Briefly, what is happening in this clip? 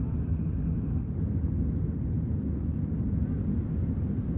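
An Airbus A380's jet engines and rushing airflow heard from inside the passenger cabin: a steady low roar with a faint hum, as the airliner climbs out after takeoff.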